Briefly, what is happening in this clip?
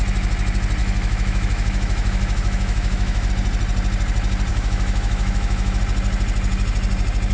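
Steady low drone of an idling engine, running evenly.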